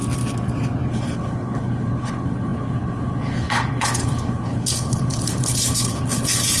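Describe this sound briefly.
Kitchen clatter of metal and dishware being handled: light clinks and ticks.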